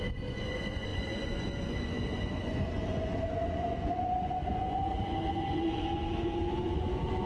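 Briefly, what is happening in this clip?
Class 376 Electrostar electric multiple units accelerating away from the platform: the traction motors whine in several tones that rise steadily in pitch as the train gathers speed, over the rumble of wheels on the rails.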